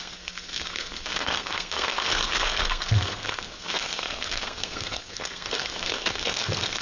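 Plastic bag of shredded mozzarella being pulled open and handled, the plastic crinkling continuously, loudest around two seconds in.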